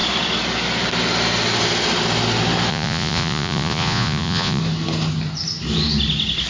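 Small battery-powered motor of a walking zombie-hand decoration whirring steadily as its crawling mechanism runs, with a couple of sharp clicks.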